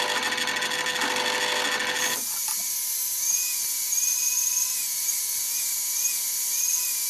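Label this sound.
band saw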